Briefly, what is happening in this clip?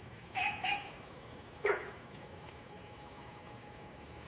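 Olive frogs and Günther's frogs calling: about six short, scattered barking calls.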